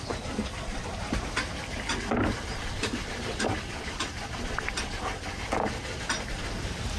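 A large raw beef rib rack being handled on a wooden table: a heavy thud about two seconds in, then several softer knocks and slaps as the meat is shifted and lifted, over a steady background hiss.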